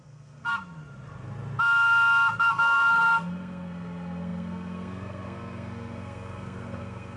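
Horn of a diesel-converted St. Louis Car Co. streetcar sounding a chord: a short toot, then a longer blast broken by two brief gaps. After that the streetcar's diesel engine runs and revs up, then holds steady.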